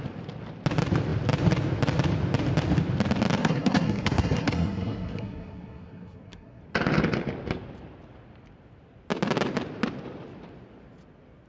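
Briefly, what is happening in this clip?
Aerial firework shells bursting.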